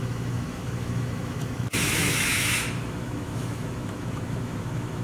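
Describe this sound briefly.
Electric soldering gun humming steadily while wires are tinned with solder.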